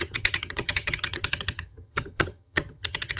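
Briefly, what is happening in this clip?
Fast, continuous typing on a Tofu SE 60% mechanical keyboard with Akko V3 Cream Blue switches and PBT keycaps.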